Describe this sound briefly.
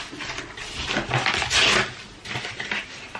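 Rustling and soft handling noises of things being picked up and moved while a room is tidied.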